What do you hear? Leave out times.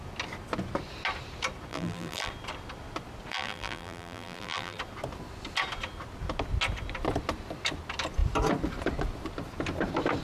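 Irregular sharp clicks and taps, a few of them loud, as a new drive belt is handled and fed down into a Nissan 350Z's engine bay.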